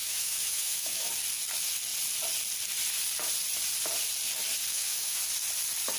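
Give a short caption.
Onions, green chillies and freshly added chopped tomato sizzling in oil in a nonstick frying pan, with a steady hiss. A spatula scrapes and taps against the pan in short irregular strokes as the mixture is stirred.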